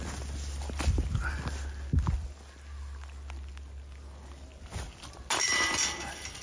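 Disc golf putt striking the basket's metal chains about five and a half seconds in: a sudden metallic crash that rings on briefly as the disc drops into the basket. Before it, footsteps and rustling on the forest floor with a couple of dull knocks.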